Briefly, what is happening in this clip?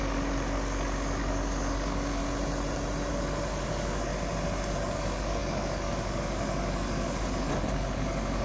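Manitou Terex TLB-740S backhoe loader's four-cylinder turbocharged Kirloskar diesel engine running while the machine works its loader arm and backhoe.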